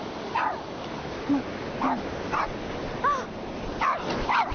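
Small dog barking in short, high yaps, about one every half second, over the steady wash of breaking surf.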